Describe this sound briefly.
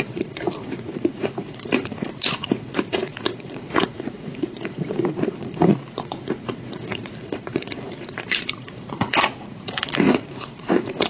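Biting into and chewing hard, dry lumps of edible clay: irregular sharp crunches and crumbling crackles.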